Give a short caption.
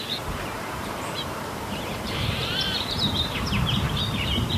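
Wild songbirds chirping and twittering in scattered bursts, with one short rising note.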